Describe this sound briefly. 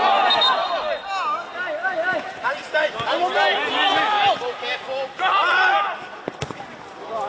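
Footballers shouting and calling to one another on the pitch, several voices overlapping.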